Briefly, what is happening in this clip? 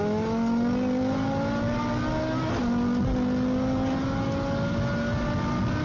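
Tuned Audi RS3's turbocharged 2.5-litre five-cylinder, heard from the cabin.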